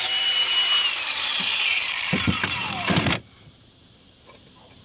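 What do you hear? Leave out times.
Cordless angle grinder cutting through a steel support bar with a steady high whine.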